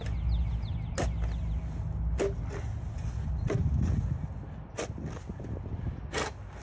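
Shovel blade striking and cutting into soil and sod, five strokes about one every second and a half, the middle one the loudest.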